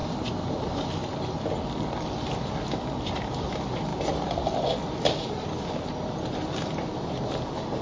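Ladle stirring a large metal pot of boiling jameed (yogurt sauce), with a steady bubbling rumble and scattered clicks and scrapes of the ladle against the pot.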